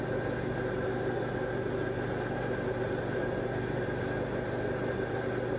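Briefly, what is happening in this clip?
Steady hum of a steam boiler's automatic water feeder running, feeding water slowly through its restricting orifice to refill the boiler after the low-water cutoff tripped.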